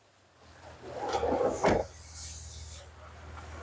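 Honda N-Van side doors being shut: a short rumble of the door moving, with two clunks of the latch about one and a half seconds in, then a faint hiss.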